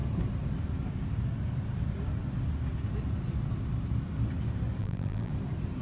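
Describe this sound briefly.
Subway train running, heard from inside a crowded car: a steady low rumble with passengers' voices faint beneath it.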